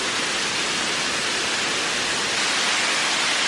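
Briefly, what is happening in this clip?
Steady rushing of a waterfall cascading over rock steps.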